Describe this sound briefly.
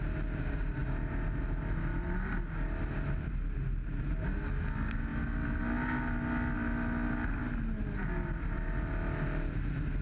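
A 1991 Honda CRX's twin-cam ZC four-cylinder engine working hard on a rally stage.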